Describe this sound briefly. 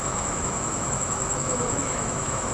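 Steady background room tone: a constant high-pitched whine over a low hum, with no distinct event.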